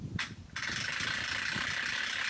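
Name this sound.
ratchet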